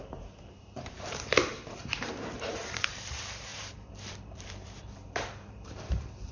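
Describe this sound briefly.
Handling noise from a phone close to its microphone: a few knocks and thumps.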